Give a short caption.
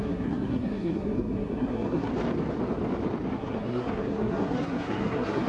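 LNER A3 Pacific No. 4472 Flying Scotsman, a three-cylinder steam locomotive, working a passenger train with a dense rumble of exhaust and running noise that grows louder as it approaches.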